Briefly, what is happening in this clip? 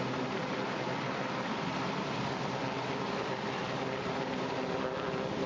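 Westland Sea King search-and-rescue helicopter hovering low over the water, its rotor and twin turbine engines running steadily.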